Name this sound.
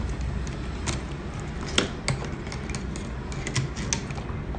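hand tools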